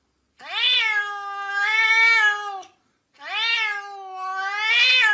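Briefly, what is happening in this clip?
Domestic cats meowing.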